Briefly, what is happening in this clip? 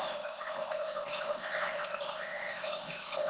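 Soaked rice scraped by hand out of a steel vessel and sliding wetly into a pot of boiling masala, in uneven scrapes and clicks, with glass bangles clinking.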